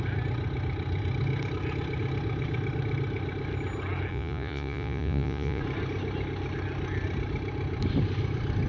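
Rock-crawling buggy's engine idling steadily.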